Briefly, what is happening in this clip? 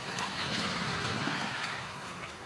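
A person chewing soft gram-flour pancake (pudla) close to the microphone, quietly, with small clicks and smacks of the mouth now and then.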